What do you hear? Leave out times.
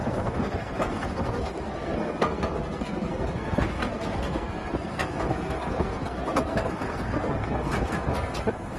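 Heritage railway carriages running on the rails, heard from an open carriage window.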